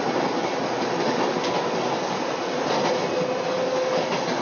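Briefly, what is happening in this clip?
Yoro Railway electric train running along the line, heard from inside the car: a steady rumble of wheels on rails with scattered clicks over rail joints.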